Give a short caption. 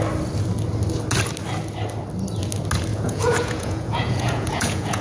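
Hand hoe chopping into dry soil.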